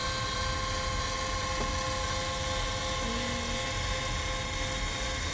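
Electric linear actuators of a DIY standing desk running as they lower the desktop: a steady motor drone with several held tones, even in level throughout.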